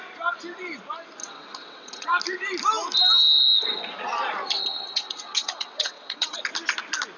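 Coaches shouting from the mat side, then a referee's whistle blows one short, shrill blast about 3 seconds in, stopping the action, with a fainter second blast a moment later. A quick run of sharp smacks fills the last two seconds.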